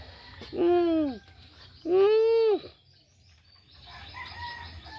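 Two loud, drawn-out hooting calls close by, each rising then falling in pitch, about a second apart.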